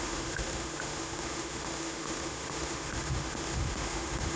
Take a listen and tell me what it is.
Sound effects > Objects / House appliances
METLImpt-Samsung Galaxy Smartphone, MCU Stake, Hammer, Hit, Tent, Vampire Nicholas Judy TDC
A hammer hitting a tent stake or staking a vampire.
hit, stake, foley, Phone-recording, tent, vampire